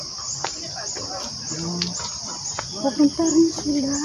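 Steady high-pitched insect chorus in forest, with a short chirp repeating about twice a second. A person's voice is heard briefly about two seconds in and again near the end.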